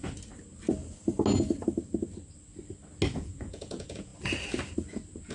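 Scattered metallic clicks and taps of hand tools working on a dismantled SU HD8 carburettor, with a louder thump near the end.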